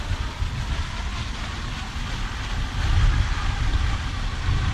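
Wind buffeting the microphone outdoors: a low rumble that swells about three seconds in and again near the end, over a steady hiss.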